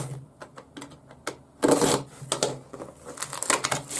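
A small parcel box and its packaging being opened and handled by hand: a run of irregular clicks and rustles, with a louder rustle about two seconds in.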